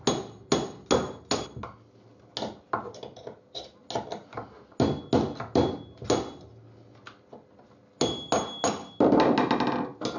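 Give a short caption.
Hammer tapping a cold chisel against a worn chainsaw clutch to turn it off its thread.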